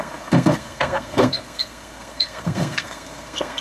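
A handheld Geiger counter being set down under a UVC lamp, with about four sharp plastic knocks in the first one and a half seconds. Three short high-pitched Geiger counter chirps follow.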